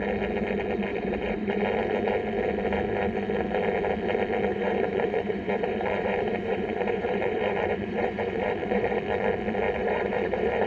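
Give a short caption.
A steady machine hum with several fixed tones, unchanging throughout.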